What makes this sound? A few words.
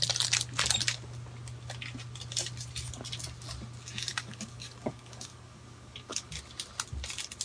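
chewing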